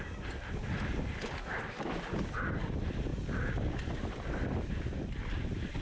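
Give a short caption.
Mountain bike ridden fast down a rough trail: wind buffeting the on-bike or helmet microphone over a steady rumble of tyres and frame, with frequent small knocks and rattles.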